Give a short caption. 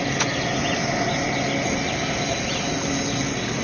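Kunray 3000 W, 72 V brushless motor of an electric go-kart whining as it pulls away in its low speed setting.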